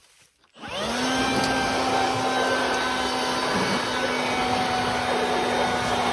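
A small electric motor switches on about half a second in, spinning up fast, and runs with a steady loud whirr and hum, like a handheld air blower or vacuum.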